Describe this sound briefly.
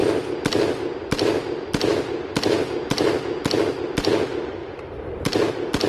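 Brownells BRN-Proto AR-15 replica rifle firing 5.56 mm M193 ball semi-automatically.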